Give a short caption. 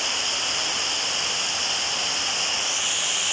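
Steady, even hiss of night-time background noise, with no cat calls.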